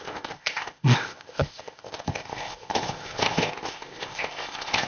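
Small paperboard box being opened by hand: the flap scraping and crinkling, with irregular rustles and small clicks as the packaging is handled.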